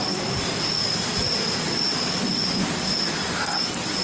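A cricket chirping: a high, steady trill pulsing a few times a second. Under it is a faint rustle of yarn and hands working a crochet hook.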